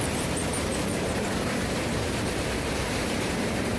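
Small waves washing onto a sandy beach, with a steady low rumble underneath.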